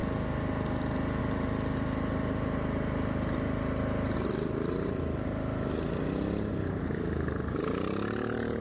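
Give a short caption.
Craftsman LT1000 lawn tractor's 24 hp V-twin engine with dual exhaust running.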